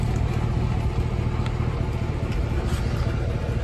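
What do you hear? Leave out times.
GMC Sierra pickup's engine running at low speed while the truck is slowly manoeuvred into a parking spot, a steady low hum.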